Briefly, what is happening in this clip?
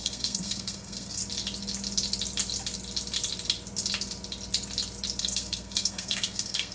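Butter and olive oil sizzling in a skillet on an electric glass-top stove.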